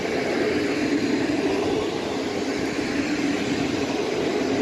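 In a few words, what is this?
passenger train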